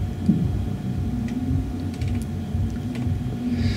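A few faint, scattered clicks of oscilloscope controls being adjusted, over a low steady hum from the bench equipment.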